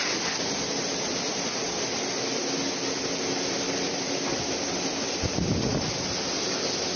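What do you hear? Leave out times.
CCD optical colour sorting machine running: a steady hiss with a high-pitched whine and a low hum.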